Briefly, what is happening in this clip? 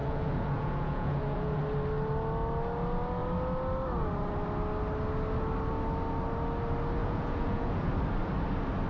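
Ferrari GTC4Lusso's V12 with a Capristo exhaust, driven at part throttle.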